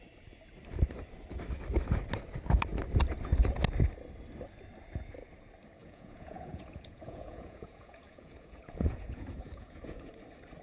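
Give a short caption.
Muffled underwater sound picked up by a camera submerged while snorkelling: a low wash of moving water.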